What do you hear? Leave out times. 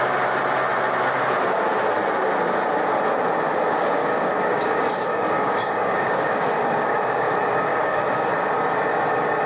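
TOS SN63B metal lathe running steadily under power, its geared headstock and feed making a continuous mechanical noise with a low hum, while a carbide high-feed insert cuts the spinning wheel hub.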